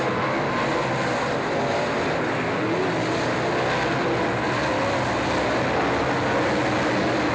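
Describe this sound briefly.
Several dirt late model race cars' V8 engines running hard at racing speed: a loud, steady mix of engine notes whose pitch wavers up and down as the cars go through the turns.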